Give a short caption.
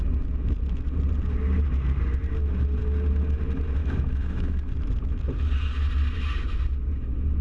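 Chevrolet S-10 Xtreme pickup driven through a cone course, heard from a camera mounted low beside the front wheel: a heavy, steady rumble of wind on the microphone mixed with engine and tyre noise.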